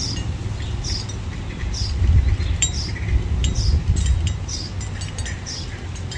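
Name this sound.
bird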